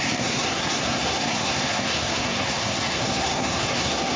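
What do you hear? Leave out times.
Homemade bandsaw mill running steadily with a low, even drone, its blade sawing through teak as boards are fed through, the sound swelling a little as each cut goes on.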